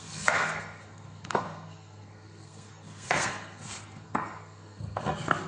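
Kitchen knife slicing through peeled raw potato and striking a wooden cutting board: about five strokes at uneven spacing, the last few coming closer together.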